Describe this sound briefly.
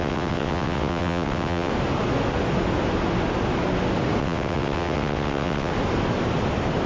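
Mountain river rushing over rocky rapids.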